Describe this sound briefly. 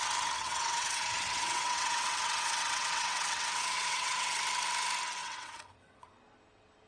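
Handheld electric bag-closing sewing machine running with no sack in it, stitching off a chain of thread.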